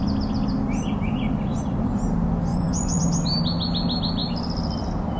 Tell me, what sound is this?
Soundscapes > Nature
Early morning birds 2
Early morning birds singing peacefully before the sun comes up! Sound was recorded on a iPhone14 pro max with a TX wireless mic.
Birds, Birdsong, Morning, Nature, Peaceful